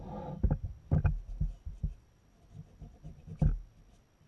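Aprilia SXV aluminium engine crankcase half being handled and shifted on a wooden workbench: a short scrape, then several dull knocks and bumps, the loudest about a second in and another near the end.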